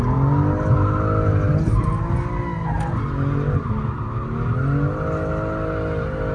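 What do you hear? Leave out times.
Drift car being driven hard.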